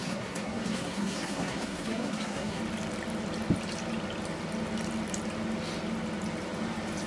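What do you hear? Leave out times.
A thin stream of water pouring steadily into a plastic basin of ground meat and onion, adding a weighed amount of water to the mince, over a steady low hum.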